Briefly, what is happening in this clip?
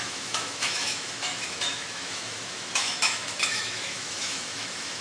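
Scallops and vegetables sizzling steadily on a flat steel griddle, with irregular sharp scrapes and clanks of metal spatulas against the griddle as the food is turned.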